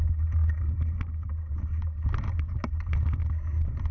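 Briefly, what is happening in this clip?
Mountain bike riding fast over a rough forest singletrack, heard through an on-bike action camera: a constant low rumble of wind and vibration buffeting the microphone, broken by frequent sharp knocks and rattles as the bike jolts over roots and bumps.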